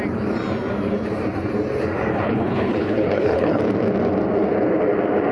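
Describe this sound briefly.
Jet noise from the F-22 Raptor's twin Pratt & Whitney F119 turbofans as it flies its display overhead.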